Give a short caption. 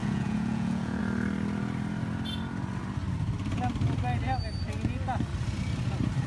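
A vehicle engine running steadily at low revs, a low even hum heard from on board in slow traffic, with street traffic noise around it.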